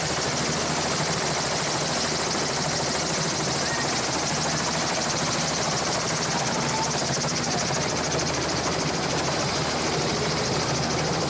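Helicopter running on the ground close by: a steady, loud engine and rotor noise with a rapid, fine chop.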